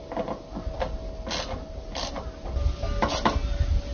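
Short strokes of a ratchet and metal clicks from hand tools tightening the bolts of a motorcycle windscreen riser. There are about five sharp clicks and rasps; the loudest come about one and a half, two and three and a quarter seconds in.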